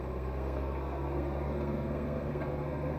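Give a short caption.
SUV engine running at low speed, heard from inside the cabin while crawling over a rutted dirt track.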